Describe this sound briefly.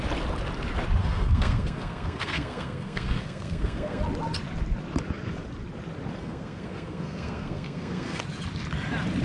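Wind gusting on the microphone over the steady wash of sea waves against rocks.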